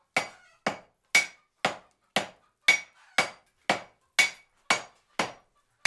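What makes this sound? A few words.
sledgehammer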